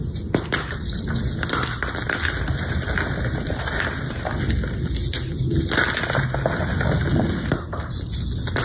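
Hard blocks of Z-Athletic gym chalk crunching and crumbling as hands squeeze them into powder, with irregular sharp snaps among a steady soft crumbling.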